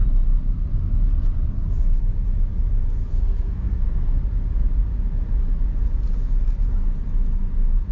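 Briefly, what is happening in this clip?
Steady low rumble of a motor vehicle running, with engine and road noise.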